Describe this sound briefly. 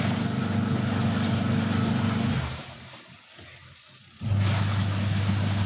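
Whirlpool Magic Clean top-loading washing machine's wash motor running the pulsator in on-off bursts.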